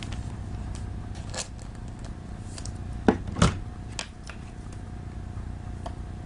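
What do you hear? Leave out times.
Sharp clicks and taps of trading cards and small cardboard card boxes being handled and set down on a table.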